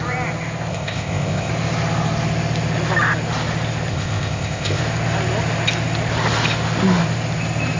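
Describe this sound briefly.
A fire engine's engine runs at a steady speed, pumping water to the attack hose lines, heard as a constant low drone. Voices and a few short knocks come over it.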